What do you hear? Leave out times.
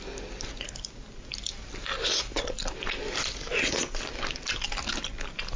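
Close-miked chewing and wet mouth sounds of someone eating sea snail meat, with many small irregular clicks and smacks throughout, and snail shells clicking as the meat is picked out with a toothpick.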